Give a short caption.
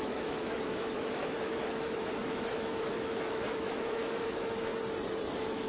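Sport motorcycle engine held at steady high revs, one constant whining note that barely changes pitch, under loud rushing wind noise from riding at speed.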